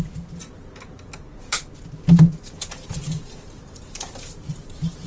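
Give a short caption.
Gloved hands handling trading cards and plastic card cases on a tabletop: scattered light clicks and taps.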